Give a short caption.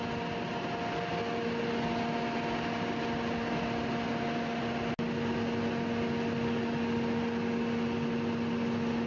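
Large Cummins diesel generator set running steadily at constant speed, a loud even engine drone with a steady hum, on a test run after a new air circuit breaker was fitted.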